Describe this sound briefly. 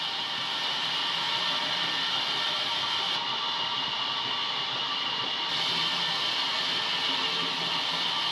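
Sawmill band saw running and sawing rain tree wood into thin slices: a steady rushing noise with a constant high whine.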